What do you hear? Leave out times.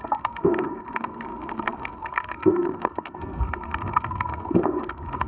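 Muffled underwater sound picked up by a camera in a waterproof housing while swimming over a reef.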